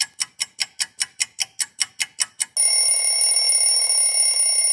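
Rapid even ticking, about six ticks a second, as a timer counts down. Then, just under three seconds in, a continuous alarm bell starts ringing as the timer reaches zero.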